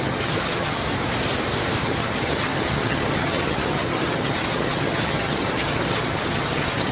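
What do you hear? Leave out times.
Heavy rain pouring steadily, an even hiss of drops hitting a glass balcony railing and hard surfaces.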